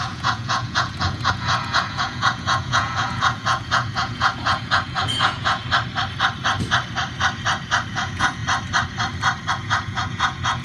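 Model steam locomotive's onboard sound chuffing in an even rhythm, about four chuffs a second, over a steady hiss as the train runs.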